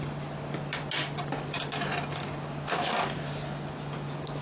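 Clicks and scrapes of a printed circuit card being handled and slid out of its edge-connector slot in a metal card cage. The loudest is a cluster of clicks about three seconds in, over a steady low hum.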